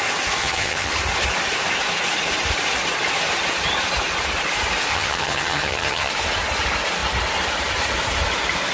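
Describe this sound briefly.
Mountain stream and small waterfall in a rocky gorge: a steady rush of flowing water.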